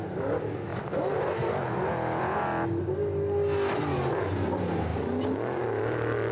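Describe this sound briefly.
Off-road race trucks under full-throttle launch, their engines revving hard and pulling up through the gears, the pitch climbing and dropping back at each shift. The sound jumps abruptly several times between segments.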